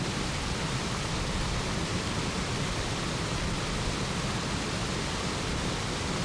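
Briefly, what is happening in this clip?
Waterfall pouring over rock ledges and splashing into the pool below: a steady, unbroken rush of falling water, heavy in the hiss.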